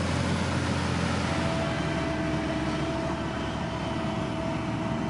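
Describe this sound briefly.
Diesel engine of heavy road-building machinery running steadily.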